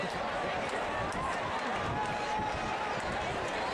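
Stadium crowd din, many spectators talking at once at a steady level, with voices near the microphone standing out now and then.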